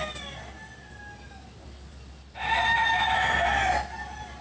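A rooster crows once: a single held call about a second and a half long, starting about two and a half seconds in.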